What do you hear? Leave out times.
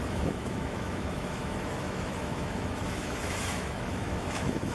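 Wind buffeting the microphone over a steady low rumble and harbour water noise, gusting briefly a couple of times.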